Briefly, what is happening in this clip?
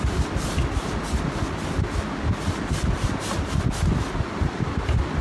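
Paintbrush working back and forth over a wooden dresser, blending wet chalk paint in quick, irregular brushing strokes.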